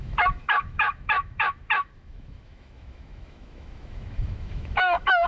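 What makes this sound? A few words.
turkey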